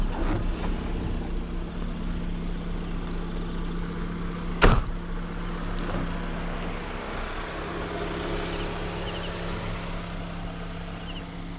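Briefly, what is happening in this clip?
A steady engine hum that slowly fades.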